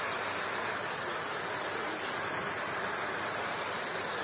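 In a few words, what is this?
dam spillway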